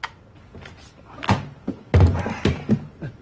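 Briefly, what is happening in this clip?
Tools being taken out and set down.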